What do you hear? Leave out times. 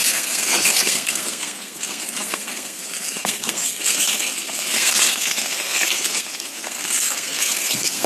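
Maize leaves rustling and swishing as someone pushes through a dense cornfield, the leaves brushing close by, with a few sharp cracks among the rustle.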